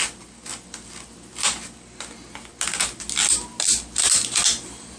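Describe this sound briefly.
Plastic blister packaging of a two-tube JB Weld epoxy being handled and worked open by hand.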